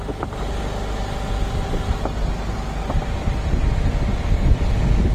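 1962 Volkswagen single-cab pickup's engine running steadily at a fast idle, with a few light clicks. The idle is set too high, which drives the hydraulic cherry picker boom up too fast.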